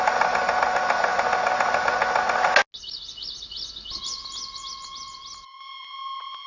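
A steady mechanical whirring rattle with fast, regular ticks cuts off sharply on a click about two and a half seconds in. After it comes a faint, quiet background of small birds chirping in quick repeated notes, with a thin steady hum under it.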